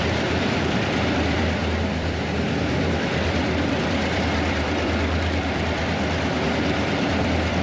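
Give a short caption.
Train running: the steady drone of a diesel locomotive's engine under a continuous rushing rail and running noise.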